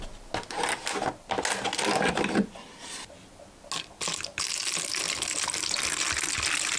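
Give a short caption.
Small brass lighter parts clicking and clinking as they are handled and set down on a wooden bench.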